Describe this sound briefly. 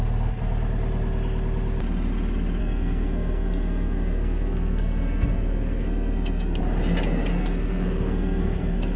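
The diesel engine of a Komatsu PC50MR-2 midi excavator running steadily, heard from inside its cab.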